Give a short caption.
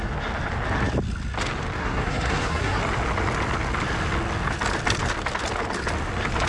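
Mountain bike riding down a dirt trail: heavy wind buffeting on the microphone over steady tyre noise, with frequent clicks and rattles from the bike.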